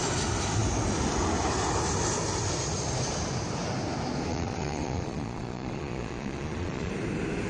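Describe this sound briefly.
Jet airliners on landing approach passing low overhead: loud, steady jet engine noise that swells and eases, with high whines gliding down in pitch.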